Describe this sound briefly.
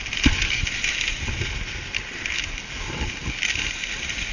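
Dog sled runners hissing and scraping steadily over snow as the husky team pulls the sled along, with scattered knocks as the sled jolts over bumps.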